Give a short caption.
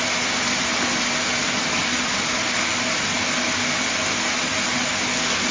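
Steady hum of a running machine under a constant hiss, with a few fixed tones and no change in level.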